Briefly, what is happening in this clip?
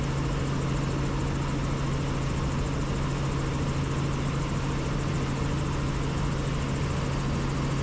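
Helicopter running steadily: a loud, even drone of turbine and rotors with a constant low hum.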